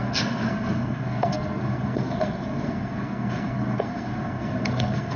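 A few faint, scattered clicks and taps of a spatula against a plastic bowl of yogurt, over a low steady hum.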